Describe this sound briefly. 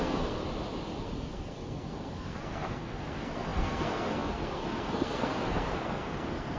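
Small sea waves washing up on a sandy beach.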